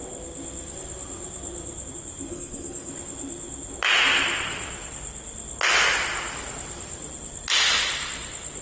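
Crickets chirping steadily, then three loud sharp strikes about two seconds apart, each with an echoing tail.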